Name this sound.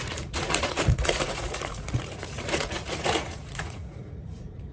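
crinkling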